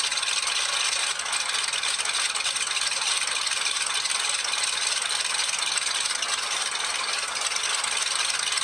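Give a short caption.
Chrysler A57 Multibank tank engine running on a test stand: 30 cylinders in five inline-six banks on one crankshaft, 1253 cubic inches, giving a dense, steady engine sound.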